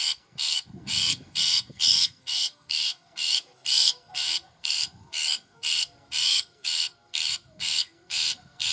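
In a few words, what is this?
shrike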